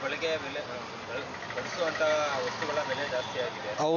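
Softer voices talking over a steady background of street traffic noise.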